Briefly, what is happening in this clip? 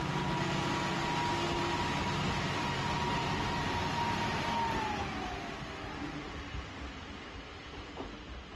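A pair of KiHa 40 diesel railcars pulling out of a station.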